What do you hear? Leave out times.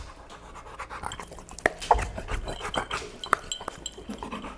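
Large chocolate Labrador-type dog panting and snuffling close up.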